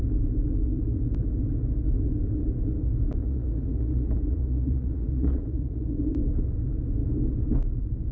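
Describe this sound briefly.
Steady low rumble of a Diamond DA42's twin turbo-diesel engines at taxi power, heard from inside the cabin, with occasional faint clicks.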